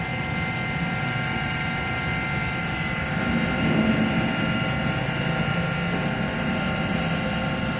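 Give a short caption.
Steady mechanical drone with several high, even whining tones held throughout, from a running motor or engine.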